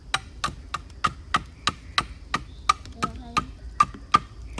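A knife blade chopping at a green bamboo pole in a run of sharp, even strikes, about three a second, each with a short hollow ring.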